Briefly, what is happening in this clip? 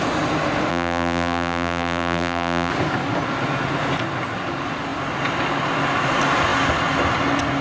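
Diesel engine of a Komatsu PC360LC tracked excavator running steadily under load as it works earth, a steady engine hum.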